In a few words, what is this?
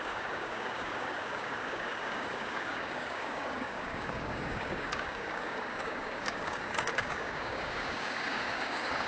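stream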